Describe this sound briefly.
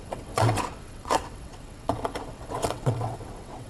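Hollow plastic knocks, clunks and rubbing as a plastic coolant reservoir tank is pushed and worked by hand into its mount in a Jeep engine bay, at irregular intervals.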